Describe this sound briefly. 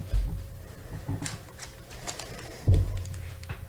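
Foil trading-card pack wrapper being handled and torn open with gloved hands: two soft thumps.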